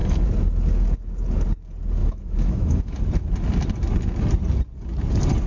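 Low, gusty rumble of wind on the microphone with tyre and road noise from an electric Porsche 914 conversion driving slowly, the sound dropping out briefly several times.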